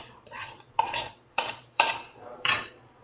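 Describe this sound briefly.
A spoon scraping a thick marinade of mutton out of a bowl into a kadhai.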